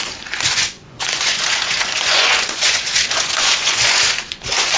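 Small plastic bags of diamond painting drills crinkling as they are handled and spread out, with a short pause about a second in.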